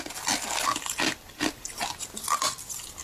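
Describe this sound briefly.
Hard ice chunks crunched and chewed between the teeth close to the mic.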